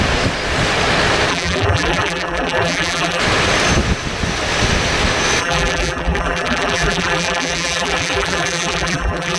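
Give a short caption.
Steady drone of seed corn harvesting machinery, the engines of the corn picker and tractors in the field.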